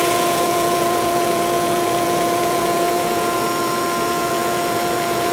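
SuperMax 19-38 combo drum/brush sander running at speed with its flatter head, a steady whine over a hiss, as a seal-coated raised-panel door feeds through on its conveyor to be scuff-sanded before the top coat.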